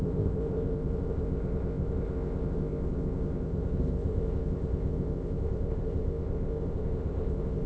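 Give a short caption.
Yamaha Aerox 155 scooter's single-cylinder engine running steadily at cruising speed.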